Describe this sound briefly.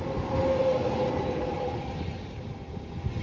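A double-deck regional electric train approaching and running past along the platform.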